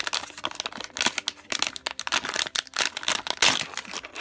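Plastic blind-bag packaging crinkling and crackling as hands tear it open, a dense run of sharp rustles.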